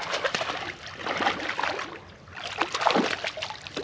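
Water splashing in irregular bursts as a hooked bass thrashes at the surface beside a kayak while it is reeled in; the splashing eases off about two seconds in, then comes again.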